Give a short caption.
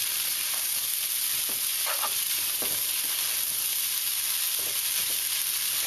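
Chicken fried rice sizzling in a nonstick pan while a spatula stirs and tosses it, with a steady hiss and scattered light scrapes of the utensils against the pan.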